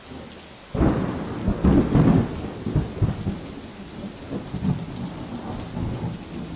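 Rain falling, with a sudden clap of thunder about half a second in that rumbles on and slowly fades.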